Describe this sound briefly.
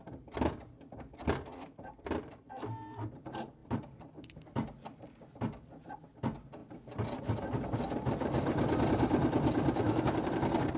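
Brother PE800 single-needle embroidery machine stitching out a patch.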